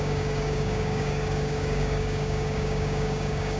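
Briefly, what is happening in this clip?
A 7.3 IDI diesel V8 pulling steadily at highway cruising speed, heard inside the truck's cab as a constant engine hum with road noise and no change in pitch.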